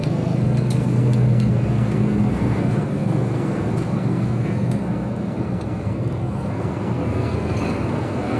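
Steady low hum of a motor, like nearby road traffic, with a few light clicks of spoons against bowls.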